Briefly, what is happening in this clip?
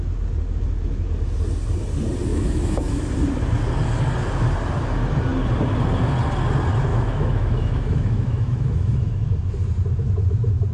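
Diesel train passing close by.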